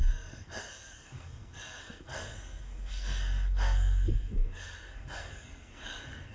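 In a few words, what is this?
breathing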